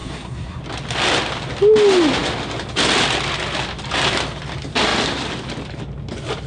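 Crumpled packing paper rustling and crinkling as handfuls are pulled out of a cardboard box, in about five short bursts.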